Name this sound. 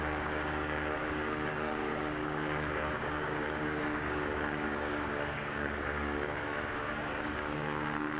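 aircraft engine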